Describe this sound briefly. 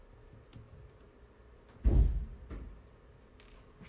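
Handling of a laptop's display hinge and chassis on a workbench: a few faint small clicks.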